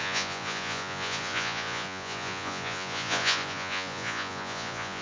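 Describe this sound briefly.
A fully involved wood-frame house fire crackling and popping: a steady rushing noise dotted with sharp snaps.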